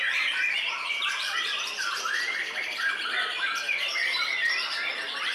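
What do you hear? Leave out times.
White-rumped shamas (murai batu) singing at full volume: a dense, unbroken stream of varied whistles, rapid trills and chattering phrases, several birds overlapping.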